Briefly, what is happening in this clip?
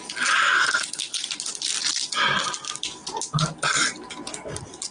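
Foil booster-pack wrapper crinkling and tearing, scratchy rustles broken by many small clicks.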